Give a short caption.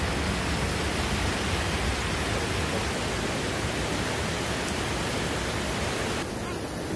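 Rushing river water, a steady loud noise.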